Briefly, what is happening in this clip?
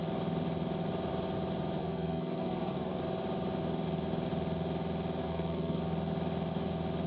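Piper PA-28 Warrior's four-cylinder Lycoming engine and propeller running at climb power, heard inside the cabin as a steady, even drone.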